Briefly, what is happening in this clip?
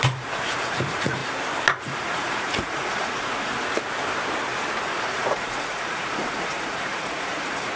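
A cleaver chopping pork ribs on a wooden chopping block.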